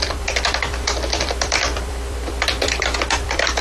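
Typing on a computer keyboard: quick runs of key clicks, a short pause a little past halfway, then more keystrokes.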